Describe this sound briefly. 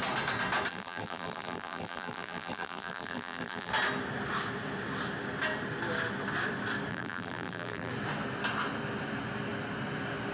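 Steel kottu blades rapidly clattering against a flat iron griddle as chicken kottu paratha is chopped, a fast, even run of metallic strikes.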